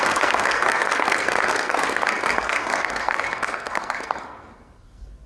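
Audience applauding in a large theatre. The clapping thins out and dies away about four and a half seconds in.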